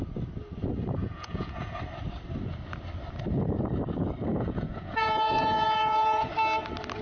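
ALCo-type diesel locomotive working hard with a rough, chugging engine rumble, sounding its horn in one long blast of a little over a second, then a short toot.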